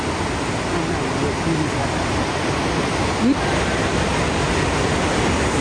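A large, fast river rushing: a loud, steady rush of water, the river being big and in a dangerous state.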